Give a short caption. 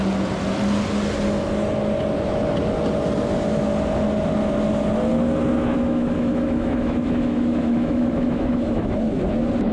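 Jet ski engine accelerating.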